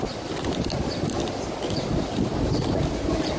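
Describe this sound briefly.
Wind buffeting the microphone in uneven low gusts.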